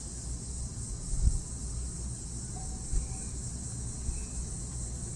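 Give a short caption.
Steady, high-pitched drone of an insect chorus, over a faint low rumble.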